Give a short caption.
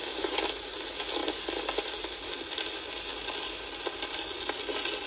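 Surface hiss and crackle of a 1942 home-recorded disc playing on a turntable after the spoken message has ended, with scattered clicks.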